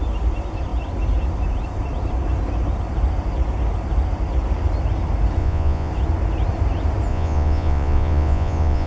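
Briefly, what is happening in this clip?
Outdoor trackside ambience.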